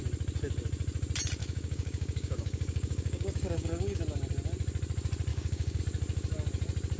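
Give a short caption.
An engine running steadily at a constant speed, a continuous low pulsing drone, with faint voices in the background at times.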